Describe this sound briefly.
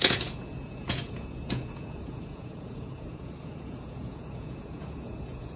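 Wooden colored pencils clicking against one another and the desk as they are set down and picked up.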